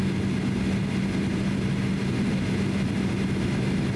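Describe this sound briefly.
Steady cabin noise inside a Boeing 737-800 in flight: the low drone of its CFM56-7B engines and rushing air, with a constant low hum.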